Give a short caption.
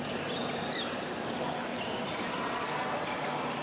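Busy badminton hall ambience: racket strikes on shuttlecocks, thuds of footwork and chirping shoe squeaks on the court floor over a steady wash of voices from several courts.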